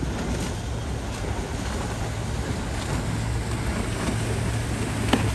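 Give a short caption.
Low, steady drone of boat engines under a wash of water and wind noise.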